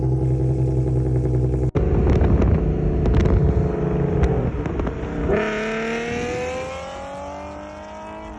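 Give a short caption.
Lexus IS350's 3.5-litre V6 through an aftermarket exhaust.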